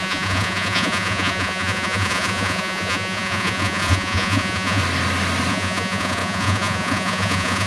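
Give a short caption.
LiuGong motor grader's diesel engine running steadily as the grader pushes soil and gravel with its blade, with a deep, even hum. It grows gradually louder as the machine comes closer.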